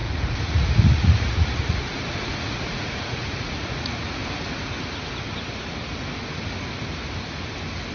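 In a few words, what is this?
wind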